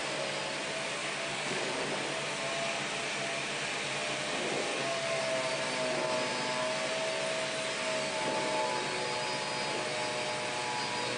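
Workshop machinery running steadily: a loud rushing hiss with a whine that wavers slightly in pitch.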